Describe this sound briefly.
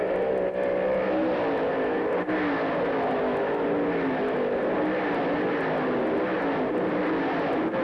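Several dirt-track race car engines running together at racing speed, their pitches overlapping and rising and falling as the cars go through the turn.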